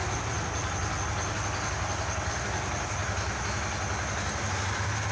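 Steady low machine hum under an even hiss, with no distinct events.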